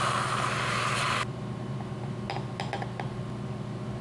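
Handheld battery milk frother whirring in milk and heavy cream, whipping cold foam; it stops abruptly about a second in. A few light clicks follow about two and a half seconds in.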